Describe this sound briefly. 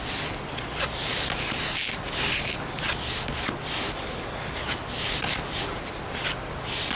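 Bicycle Earthquake playing cards dealt one at a time onto a pile on a cloth mat.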